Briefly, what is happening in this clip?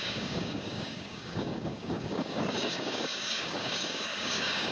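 Challenger MT775E rubber-tracked tractor working hard under load as it pulls a ten-furrow reversible plough through stubble: a heavy diesel engine running steadily with a dense mechanical din, growing louder as the tractor comes close.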